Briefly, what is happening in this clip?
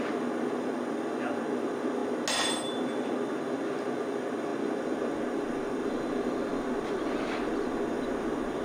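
Steady roar of a propane gas forge burning.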